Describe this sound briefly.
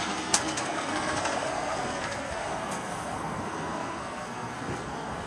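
Steady outdoor background noise, an even rushing rumble.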